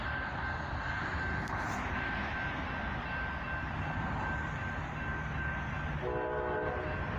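Approaching CSX freight locomotive sounding one short blast on its multi-chime horn about two-thirds of the way in, over a steady rumble. A grade-crossing bell rings steadily beneath it.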